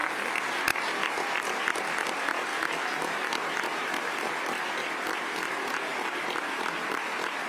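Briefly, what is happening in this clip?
Sustained applause from a large crowd of legislators giving a standing ovation, dense and steady.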